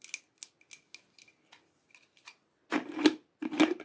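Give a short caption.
Glass nail polish bottles and a glass jar with a plastic lid being handled.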